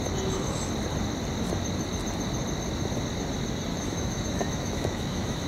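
Crickets chirring steadily, a faint high continuous trill.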